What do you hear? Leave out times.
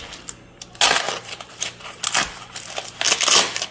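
Plastic packaging wrap and packing tape being cut open with a utility knife and pulled apart.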